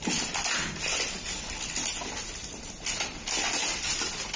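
Plastic shrink-wrap on a cardboard smartphone box crinkling and rustling in irregular bursts as it is worked and pulled by hand.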